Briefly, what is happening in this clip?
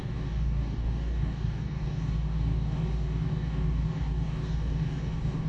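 Twin Cummins QSC 600 hp six-cylinder marine diesels running steadily, a deep, even drone heard from inside the boat's wheelhouse.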